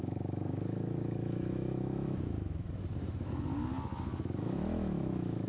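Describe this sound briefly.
ATV engine running on the move along a trail.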